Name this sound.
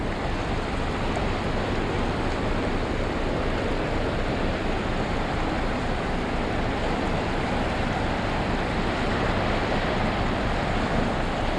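ship horn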